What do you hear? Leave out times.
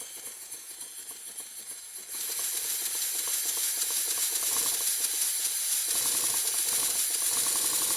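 Stuart Double 10V model steam engine running on compressed air: fast, even ticking of the valve gear and exhaust beats over a steady air hiss.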